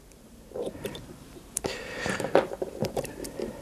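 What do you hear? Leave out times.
Irregular metal clicks, knocks and scrapes of cable lugs being fitted onto battery terminals and their bolts tightened with a spanner.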